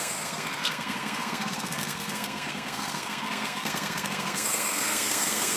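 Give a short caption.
Wood-Mizer LX55 portable sawmill's engine running steadily, with its pitch shifting a few times.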